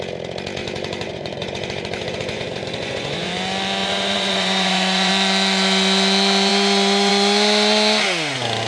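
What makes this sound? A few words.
chainsaw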